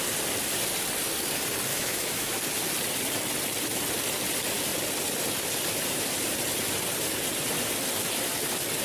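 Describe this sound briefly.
Flowing water rushing steadily, as from a stream or waterfall.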